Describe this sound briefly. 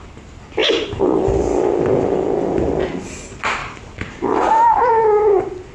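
Kittens at play.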